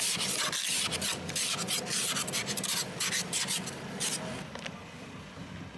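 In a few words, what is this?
ice scraper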